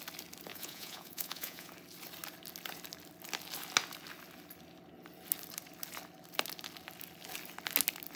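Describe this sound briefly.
Crunchy foam slime being kneaded and stretched by hand: clear slime packed with foam beads, giving dense, irregular crackles and pops as the beads crunch and the sticky slime pulls apart.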